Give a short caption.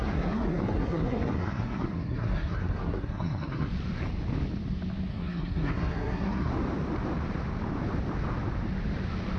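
Airflow rushing over the microphone of a camera mounted on a hang glider's wing in flight: loud, steady wind noise that surges unevenly up and down.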